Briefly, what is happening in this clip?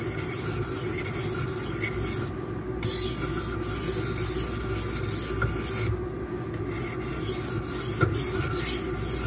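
Magnacut steel knife blade being stroked back and forth across a 1000-grit silicon carbide whetstone.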